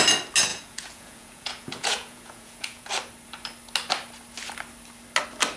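Metal tools and sockets clinking against each other: two sharp, ringing clanks near the start, then scattered lighter clicks and taps.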